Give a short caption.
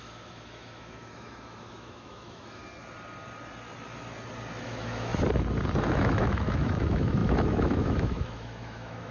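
2007 Goodman GSH13 heat pump outdoor unit running with a steady hum, in a defrost cycle.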